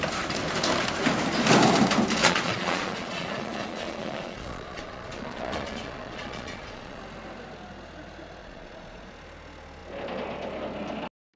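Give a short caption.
Backhoe loader's diesel engine running while its front bucket pushes down and crushes sheet-metal panels and metal grilles.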